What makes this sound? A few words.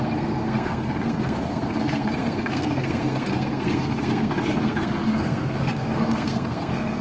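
tractor engine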